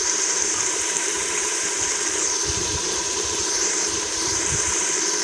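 Black chickpeas and masala sizzling in oil in a pressure-cooker pot while being fried down (bhuna), a steady hiss.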